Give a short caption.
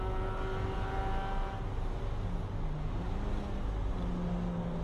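Spec Miata race car's four-cylinder engine heard from inside the cockpit under racing load, the revs climbing steadily through a gear.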